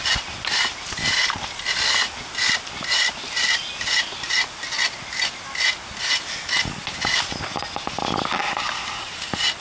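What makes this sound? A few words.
excavation tool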